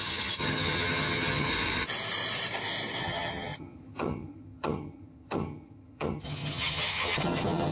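A steady hiss, then four hammer blows on steel about two-thirds of a second apart, each ringing briefly, before the hiss comes back near the end.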